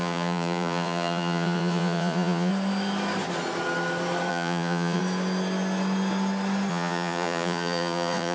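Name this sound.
car engine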